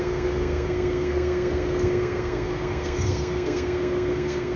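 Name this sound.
room hum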